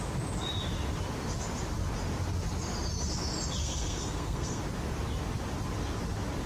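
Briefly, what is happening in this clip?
Small songbirds making short, high, thin calls again and again, over a steady low background rumble.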